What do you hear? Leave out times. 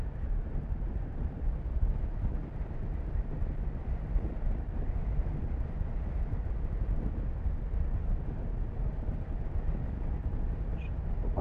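Yamaha Tracer 9 GT's three-cylinder engine running under way, with wind rushing over the bike-mounted microphone.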